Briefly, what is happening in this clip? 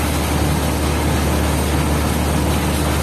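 Asphalt mixing plant running: a loud, steady machinery drone with a low hum and a constant hiss.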